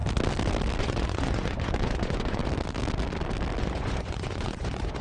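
Steady wind rush on the microphone over a Yamaha FZ-07's parallel-twin engine while the motorcycle is ridden.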